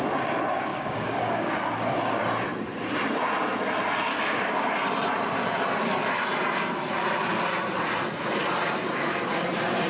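F/A-18 Hornet-type twin-engine fighter jet passing overhead in a display, its jet engines producing a loud, steady rushing noise that dips briefly about three seconds in.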